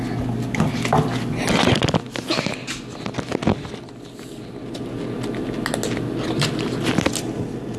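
Soft slime squished and kneaded by hand, giving sharp sticky clicks and pops: a cluster about two seconds in, a few more a second later, and scattered quieter ones near the end.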